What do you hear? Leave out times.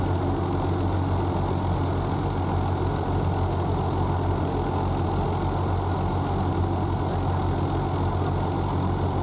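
Belarus 510 tractor engine running steadily under load, driving a wheat thresher through its PTO shaft, with the thresher's drum running. It makes a constant low throb and a dense rushing noise, with no change in pace.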